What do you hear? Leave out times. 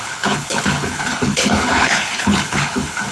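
A perforated steel slotted spoon scrapes and clinks against a metal pot as it stirs banana chips deep-frying in hot oil, over the steady sizzle of the oil. The stirring comes in two spells.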